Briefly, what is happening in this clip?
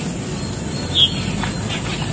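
Birds chirping here and there over a steady high-pitched hiss, with a few sharp plastic clicks as a toy's wired remote control is handled and its battery cover is taken off.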